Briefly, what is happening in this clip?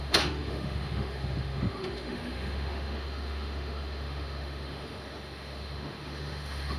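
Kobelco hydraulic excavator's diesel engine running with a steady low drone while it loads soil into a dump truck.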